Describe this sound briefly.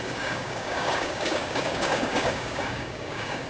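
Indian passenger train coaches running at speed, steel wheels clattering over rail joints in uneven clacks under a steady rushing noise.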